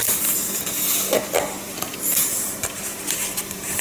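Pages of a large hardcover comic-strip book being handled: about six soft, short paper rustles and taps, the strongest right at the start.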